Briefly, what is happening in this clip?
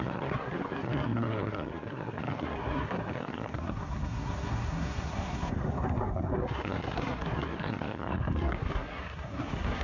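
Royal Enfield Thunderbird 350's single-cylinder engine running at cruising speed, heavily mixed with wind buffeting the microphone.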